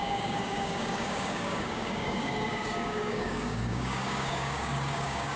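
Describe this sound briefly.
Passenger multiple-unit train pulling out of the platform, its motor whine rising steadily in pitch as it accelerates.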